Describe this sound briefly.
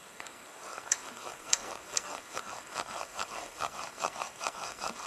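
Hand pump of an outboard lower-unit pressure tester being worked in two spells of quiet, short clicking strokes.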